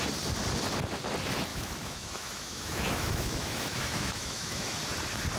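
Corn leaves brushing and rustling against the camera as it pushes through the plants, mixed with wind buffeting the microphone: a dense, uneven rustle that swells and eases.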